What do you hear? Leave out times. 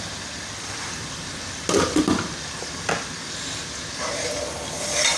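Pot lids and metal utensils clanking against aluminium and steel pots, with a few loud knocks.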